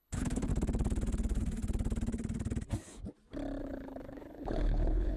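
A child imitating a helicopter with a rapid, evenly pulsing mouth noise. After a short pause comes a long, steady hummed engine noise for a car, louder and rumbling near the end.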